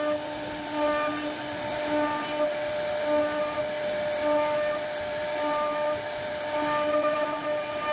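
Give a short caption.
CNC router spindle whining at a steady pitch as its bit carves a relief pattern into a wooden door panel.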